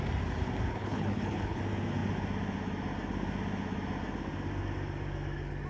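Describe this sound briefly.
Heavy truck's diesel engine idling with a steady low hum.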